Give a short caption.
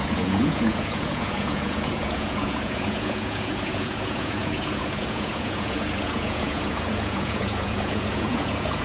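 Small backyard waterfall spilling over boulders into a rocky stream bed, a steady rush and trickle of water, with a low steady hum underneath.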